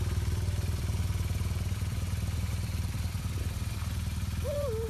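BMW R1200GS Adventure's boxer twin engine idling steadily, with an even low pulse.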